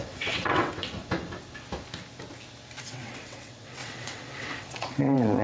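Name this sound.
electric range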